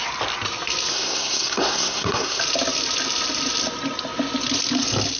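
Water running from a kitchen faucet's pull-down sprayer onto a bundle of cotton curtains to dampen them, with a couple of sharp knocks about one and a half seconds in. The water stops shortly before the end.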